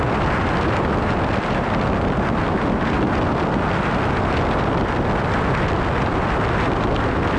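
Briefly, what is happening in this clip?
Steady wind rush and road noise from a vehicle travelling at highway speed, with wind buffeting the microphone.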